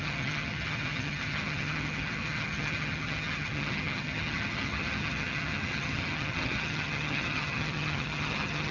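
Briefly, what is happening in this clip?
The Whitelock Tinker Toy's 48-cylinder two-stroke engine, built from Kawasaki KH250 triple-cylinder units, running steadily at an even pitch.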